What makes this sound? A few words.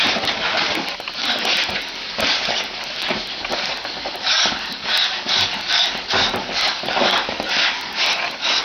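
animal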